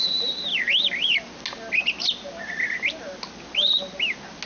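Pet budgerigar whistling a run of learned whistles: a long held high note, then quick falling and rising slides and short chirps, with another rising whistle about four seconds in. A few sharp clicks are scattered through it.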